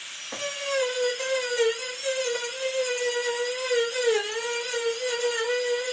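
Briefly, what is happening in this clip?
Marathon micro motor handpiece spinning a knife edge cutter into the wood: a steady high whine whose pitch wavers as the cutter bites.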